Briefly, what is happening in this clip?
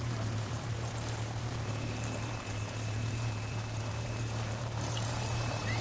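Propeller airplane engine drone, steady and strong as the plane flies in toward the microphone.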